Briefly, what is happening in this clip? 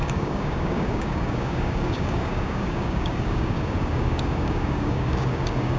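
Steady roadway traffic noise from a busy highway, a constant low rumble of passing cars, with a few faint clinks of a fork and knife on a plate.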